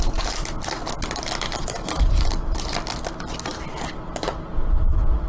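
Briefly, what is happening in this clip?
Foil wrapper of a trading-card pack crinkling and tearing as it is worked open by hand, a rapid crackle of small sharp sounds.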